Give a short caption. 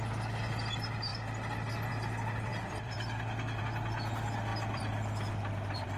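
Heavy diesel engine of earthmoving machinery running steadily at work.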